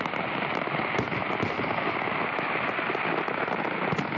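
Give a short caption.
Fireworks display in a dense barrage: aerial shells bursting with many sharp bangs in quick succession over a continuous wash of noise.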